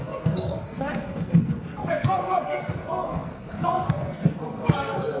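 Basketball dribbled on a sports hall floor: repeated low thuds at an uneven pace, echoing in the large hall, under the voices of spectators talking.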